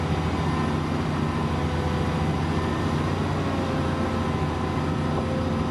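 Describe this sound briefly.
Komatsu PC800LC hydraulic excavator working through a loading cycle, its diesel engine running steadily under load, the note shifting as it digs, swings and dumps into an articulated dump truck.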